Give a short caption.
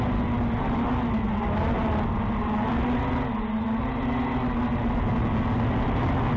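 Quadcopter drone's electric motors and propellers buzzing in flight, picked up loud and close by the camera mounted on the drone. The steady hum wavers up and down in pitch as the throttle changes.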